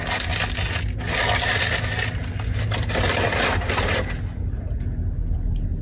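Paper sandwich wrapper and brown paper takeout bag crinkling and rustling as they are handled, dying down about four seconds in.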